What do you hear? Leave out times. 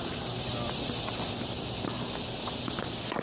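Tennis ball struck by rackets and bouncing on a hard court during a rally.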